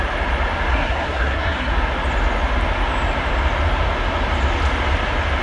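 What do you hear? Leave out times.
Siemens ER20CF diesel-electric locomotive hauling a freight train, approaching and growing steadily louder: a deep engine rumble with a faint hum from the engine over it.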